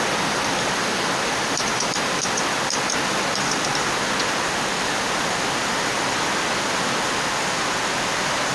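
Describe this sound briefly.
Computer keyboard keys typed in a short run of about eight clicks, over a steady background hiss, as a password is entered.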